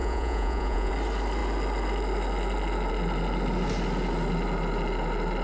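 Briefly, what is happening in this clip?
One long, loud, unbroken harsh metal scream in deathcore style, held steady and heavily distorted.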